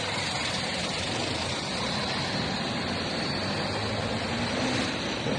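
Scania P400 fire engine's diesel engine idling steadily.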